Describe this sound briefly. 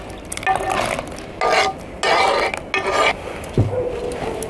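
Ceramic plates and metal forks clinking and knocking as they are set down on a table, in a string of separate clinks.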